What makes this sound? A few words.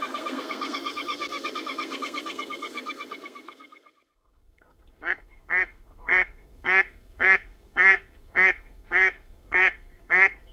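swan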